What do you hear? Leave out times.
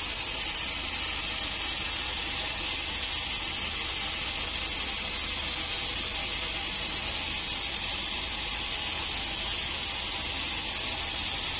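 Band sawmill's blade cutting lengthwise through a teak log, a steady hiss.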